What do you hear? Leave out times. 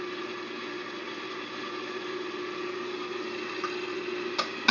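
Pro-Tein Clean Model 62525A protein skimmer running: a steady pump hum with water bubbling through the foam column.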